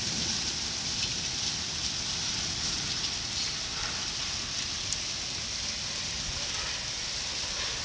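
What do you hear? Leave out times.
Heavy rain pouring down in a continuous hiss.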